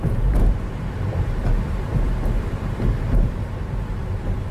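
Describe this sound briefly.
Road noise inside a moving car.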